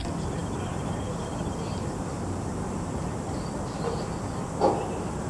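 Outdoor ambience: a steady background hiss with faint insect chirring, and a short thump about four and a half seconds in.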